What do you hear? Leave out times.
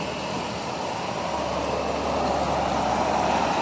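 Heavy diesel trucks and other road traffic passing on a busy multi-lane road: engine rumble and tyre noise swelling and fading as each vehicle goes by.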